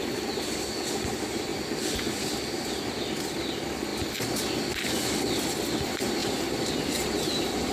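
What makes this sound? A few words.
ambience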